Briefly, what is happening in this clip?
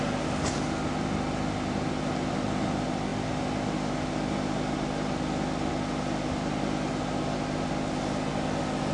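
Steady hum of a running machine, made of several fixed low tones, with a few faint ticks.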